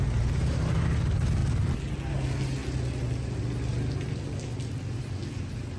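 A car drives past close by on a rain-wet street with steady rain falling; the passing car is loudest in the first two seconds. A steady low hum continues after it has gone.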